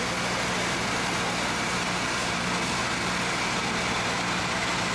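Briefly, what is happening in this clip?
A fire pump's engine running steadily at constant speed, with a steady low drone over a wash of noise, while it supplies water to the hose lines.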